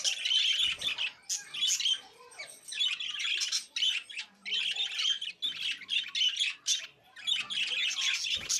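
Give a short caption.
Budgerigars chattering and warbling almost without pause, a busy stream of high chirps, squeaks and squawks with only brief gaps. A few dull knocks come through among the calls.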